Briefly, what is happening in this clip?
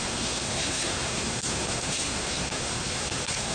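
Sheet of origami paper crinkling and creasing under the fingers during a petal fold.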